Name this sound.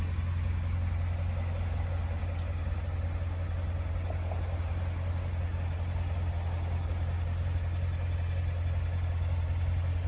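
car engine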